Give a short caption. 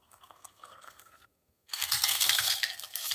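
Ceramic plate, glass mug, stainless steel lid and fork clinking and knocking as they are handled and set down, in many separate strokes.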